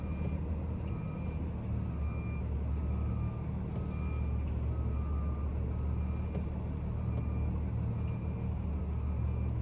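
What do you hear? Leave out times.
Loaded truck's engine running steadily at low speed, heard from inside the cab.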